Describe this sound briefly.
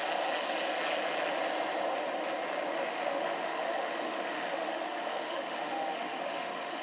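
Large electric RC scale helicopter (AH-1 Cobra model, 2.5 m rotor) flying: a steady whine of the electric drive and the swish of the rotor blades.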